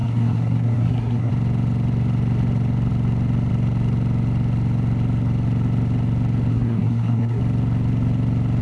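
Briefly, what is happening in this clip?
Honda CRF1000L Africa Twin's parallel-twin engine and exhaust running at a steady pitch, with only slight shifts in engine speed.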